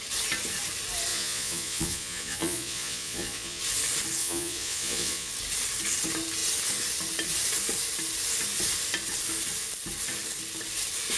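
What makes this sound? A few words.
frying pan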